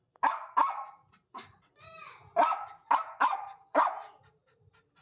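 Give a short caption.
German Spitz barking sharply in quick bursts of two to four barks, about a dozen in all.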